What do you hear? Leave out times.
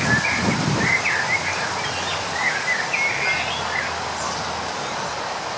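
Common nightingale singing: a string of varied short whistles and chirps, broken by fast runs of rapidly repeated notes.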